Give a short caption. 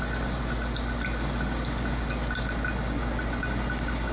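Coconut water trickling and dripping from a hole pierced in a coconut into a ceramic bowl, with small scattered drip ticks, over a steady low background hum.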